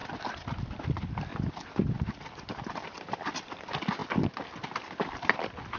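Several horses' hooves clip-clopping as they walk along a dirt desert trail, an uneven run of hoof falls with a few heavier thuds.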